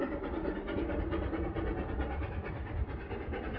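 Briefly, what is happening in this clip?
Steam-hauled train heard in the dark as a steady low rumble, with no separate whistle or chuffs standing out.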